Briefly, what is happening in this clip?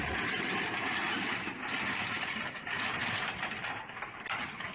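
Light helicopter wrecked by ground resonance.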